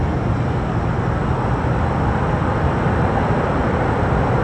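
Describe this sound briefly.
Steady low rumble of an approaching freight train led by GE Evolution Series diesel-electric locomotives, slowly growing louder.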